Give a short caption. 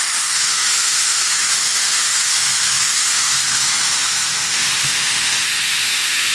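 N-gauge model trains running on track: a steady hissing rattle of wheels on rail with a faint low motor hum.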